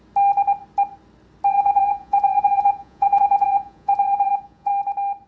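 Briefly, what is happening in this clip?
Morse code sent as a single steady mid-pitched beep, keyed in short and long elements, spelling out the amateur radio call sign KP4WK.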